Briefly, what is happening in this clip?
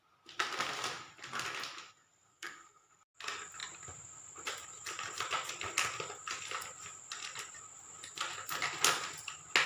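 Plastic packet of instant dhokla mix crackling and rustling as it is handled and cut open, with scattered sharp clicks.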